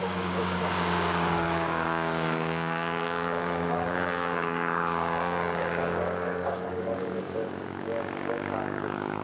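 Vintage racing sidecar outfits' engines running hard at high revs, a continuous droning engine note whose pitch lifts a little and then eases back.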